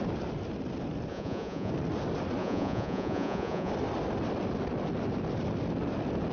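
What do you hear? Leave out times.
A Delta Airbus A330-300's two Pratt & Whitney PW4000 turbofans at takeoff thrust as the jet lifts off.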